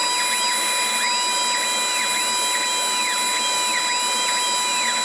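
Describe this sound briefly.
Glowforge Pro laser cutter running a cut in acrylic: a steady fan whir with fixed tones, under short whines that rise and fall again and again as the laser head traces the curved shapes.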